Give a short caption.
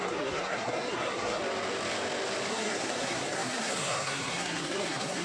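Engines of several dirt-track race cars running at speed, loud and continuous, their pitch rising and falling as the cars pass.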